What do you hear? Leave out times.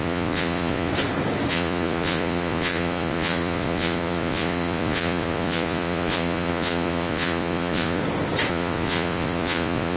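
Steady engine-room machinery noise aboard a container ship.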